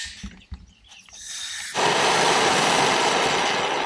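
A few clicks and knocks, then gas hissing from a large handheld gas torch, which lights about two seconds in and burns with a loud, steady flame noise.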